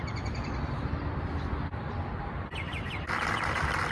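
Small birds chirping over a steady outdoor background hiss. The chirping grows louder and denser about three seconds in.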